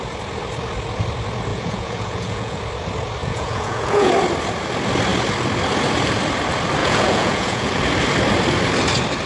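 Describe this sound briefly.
Passenger train running, a steady rumble of wheels on rails with wind at the open door.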